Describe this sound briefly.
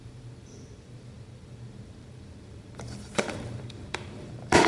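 Plastic Blu-ray case being handled and opened.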